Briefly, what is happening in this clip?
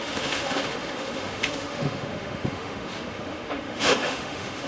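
A hydraulic excavator demolishing a house: wood and debris crack and crash down in scattered bursts over a steady engine rumble.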